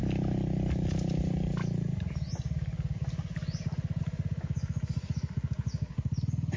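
A small engine running steadily with a fast, even low pulse. About two seconds in, its upper tones drop away, leaving a lower pulsing beat, while birds chirp briefly above it.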